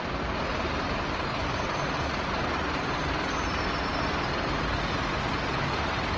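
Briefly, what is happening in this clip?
Steady drone of an idling diesel shunting locomotive.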